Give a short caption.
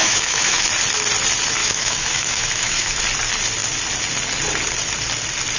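Cut cluster beans frying in hot oil in a pan: a steady high sizzle that slowly fades.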